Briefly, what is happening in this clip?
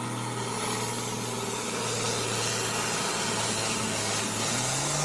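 John Deere 4430's turbocharged six-cylinder diesel working at full throttle under heavy load as it drags a pulling sled, with a high turbo whine climbing steadily in pitch.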